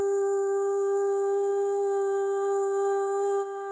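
A woman's voice holding one long, steady meditative tone on a single pitch, a sustained 'ooh', growing softer about three and a half seconds in.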